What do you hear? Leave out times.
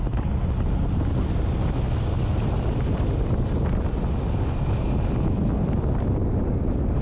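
Motorcycle engine running while riding, with heavy wind noise on the microphone.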